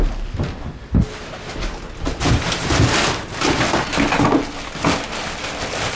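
A few soft thuds, then plastic carrier bags rustling and crinkling as groceries are lifted out and set down on a kitchen worktop, with small knocks of items placed on the counter.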